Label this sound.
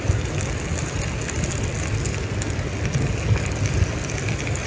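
rain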